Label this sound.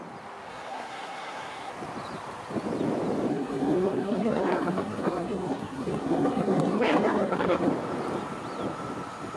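passenger train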